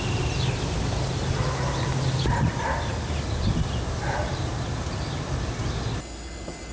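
Outdoor ambience: scattered bird chirps over a steady low hum, with a single low knock about two and a half seconds in. The sound drops abruptly to a quieter hiss about six seconds in.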